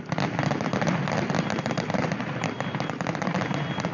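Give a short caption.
Fireworks finale.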